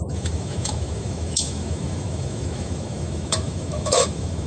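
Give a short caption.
A few sharp clicks and clinks of a steel camping pot and utensils being handled at a small gas stove.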